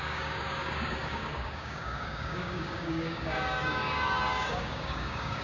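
An HO scale model diesel locomotive's onboard sound sounds its horn once, for about a second, starting about three and a half seconds in. Underneath is the steady rumble of model trains running on the track.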